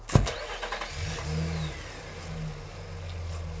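A single loud thump, then about a second in a Nissan Frontier pickup's engine starts and settles into a steady idle.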